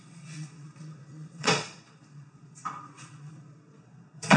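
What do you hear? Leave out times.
Microwave oven being loaded and set: its door clicks.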